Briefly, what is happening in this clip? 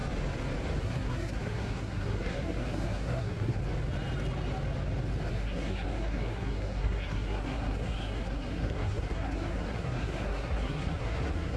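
Busy airport terminal ambience: a steady, loud low rumble with indistinct voices of people around.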